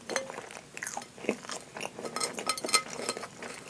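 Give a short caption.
Crunching and chewing of a deep-fried, breadcrumb-coated Japanese curry bread, with a dense run of small crackles from the crisp crust.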